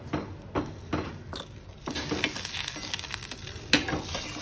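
Steel spoon against a steel kadai, mashing boiled potato pieces in a watery potato curry: a string of taps for about two seconds, then denser stirring through the liquid with a sharp clink near the end.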